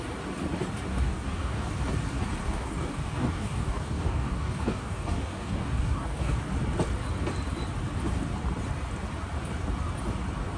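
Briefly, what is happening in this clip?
Coaches of a passenger train running along the track, heard from a coach window.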